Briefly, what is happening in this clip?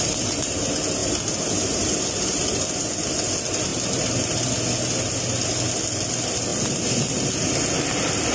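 Stick-welding arc hissing and crackling steadily while running an overhead butt weld on steel plate.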